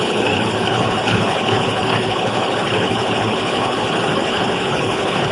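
Industrial embroidery machine running with a steady mechanical hum as its needle-case shift (vaivén) motor moves the needle case to needle 15.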